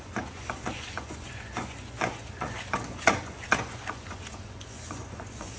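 Silicone spatula stirring and scraping a thick paste of ground cashews and sugar syrup in a nonstick pan, giving irregular soft taps and scrapes against the pan. A steady low hum runs underneath.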